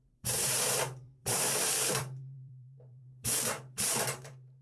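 Impact wrench hammering in four bursts, two longer ones followed by two short ones, breaking loose and backing out the anode rod on top of a water heater tank.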